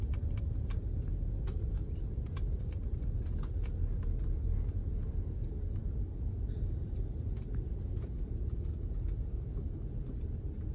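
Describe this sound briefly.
Jet airliner's landing rollout heard from inside the cabin: a heavy steady rumble of wheels and engines that eases gradually as the plane slows on the runway with its ground spoilers raised.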